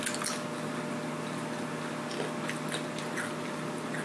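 A child chewing a crisp pani puri, a few faint crunches and small clicks over a low, steady room hum.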